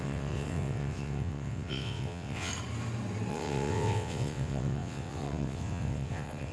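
Steady low mechanical hum, with a few faint clicks.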